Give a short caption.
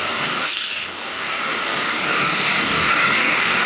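Motorcycle engine running while riding through traffic.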